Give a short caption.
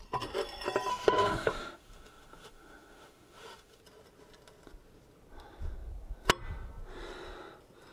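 New metal cylinder liner clinking and ringing against the Cummins ISX engine block as it is lowered into its bore. After a quiet stretch, a single sharp knock comes as it is pressed down to seat.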